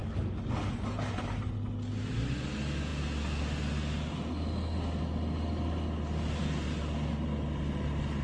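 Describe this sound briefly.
An engine running steadily at low speed.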